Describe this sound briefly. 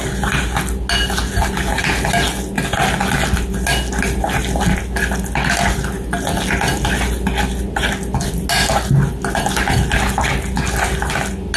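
Metal utensil stirring a damp spice rub in a glass mixing bowl: a faint, irregular run of scrapes and light clinks against the glass.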